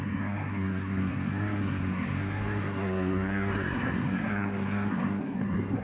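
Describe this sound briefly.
Quad bike (ATV) engine running under load as it drives through deep floodwater, with water splashing and churning.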